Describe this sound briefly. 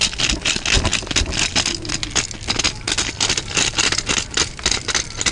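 Dried corn kernels snapping off the cob in a hand-held corn sheller as the cob is worked through it: a rapid, dense crackle of clicks, with kernels clattering onto the pile.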